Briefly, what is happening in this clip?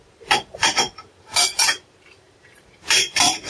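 Stainless steel pans, a steel sieve and a wooden spoon knocking and clattering on a gas hob.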